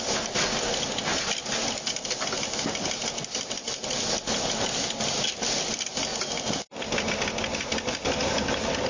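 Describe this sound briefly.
Small motor-driven bolt-threading machine running, its spinning die head cutting threads onto steel coach-bolt blanks with a steady, rapid mechanical clatter.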